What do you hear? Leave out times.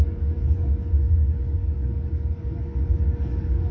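Cabin noise of a Boeing 787-9 taxiing: a steady low rumble from the idling engines and the wheels rolling on the taxiway.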